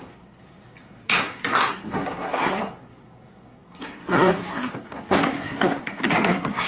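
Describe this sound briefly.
Plastic toy track pieces and parts being pulled out of a cardboard box and set down, rustling and clattering in irregular bursts with short pauses.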